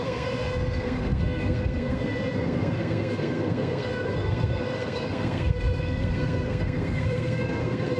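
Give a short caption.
Loaded double-stack container well cars of a freight train rolling steadily past on the rails.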